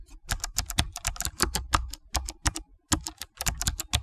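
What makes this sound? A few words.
keyboard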